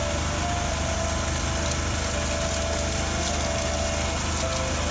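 Steady low mechanical hum, loud and unbroken, with a haze of street noise over it.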